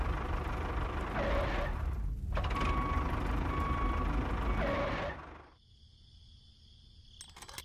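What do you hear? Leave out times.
Tractor engine running steadily.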